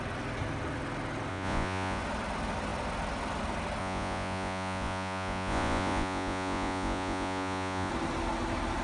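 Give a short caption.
JR KiHa 48 diesel railcar idling at the platform.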